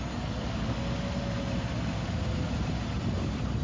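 Scania tipper truck's diesel engine idling, a steady low rumble.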